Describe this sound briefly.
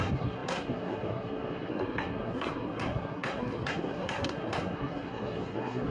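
Hammer driving wire nails into wooden stair formwork.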